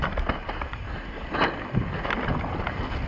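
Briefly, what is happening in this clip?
Wind buffeting the action camera's microphone during a fast mountain-bike descent, with tyres rolling over wet gravel and mud and the bike rattling over the rough trail.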